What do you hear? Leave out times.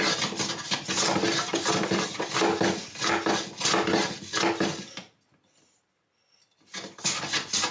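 A hand tool scraping along a wooden board in quick back-and-forth strokes.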